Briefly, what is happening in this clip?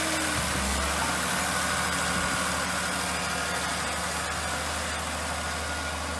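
Diesel engine of an old Komatsu crawler bulldozer running as the dozer pushes gravel and soil.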